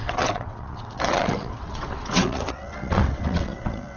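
A run of knocks and scrapes, about six in four seconds, from heavy scrap metal being handled. A faint steady tone comes in near the end.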